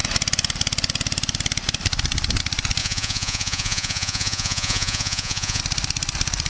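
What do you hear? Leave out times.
Olympia reaper-binder at work cutting wheat.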